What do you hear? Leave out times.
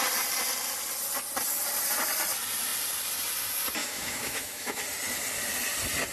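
Air arc (carbon arc) gouging on steel: the arc and compressed-air jet make a loud, steady hiss with crackling as molten metal is blown out.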